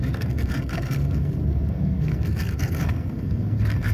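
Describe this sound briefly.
Cat crunching dry kibble in three bursts of fine crackling, over a steady low rumble of wind on the microphone.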